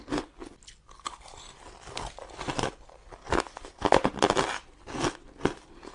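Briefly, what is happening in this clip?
Ice being bitten and chewed: first a chunk of powdery white ice, later spoonfuls of shaved ice, in irregular runs of crisp crunches with short pauses between mouthfuls.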